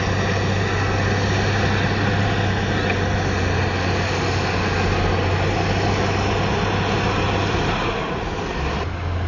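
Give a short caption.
Heavy construction machinery's diesel engine running steadily under a constant low hum.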